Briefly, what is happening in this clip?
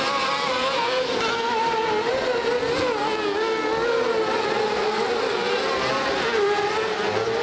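Several autocross sprint-car buggies racing together, their engines revving hard, with the pitch rising and falling continually.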